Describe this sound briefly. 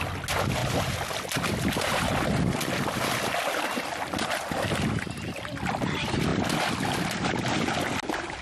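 Shallow water splashing and sloshing as bamboo polo basket traps are plunged into it and people wade through, with irregular splashes throughout.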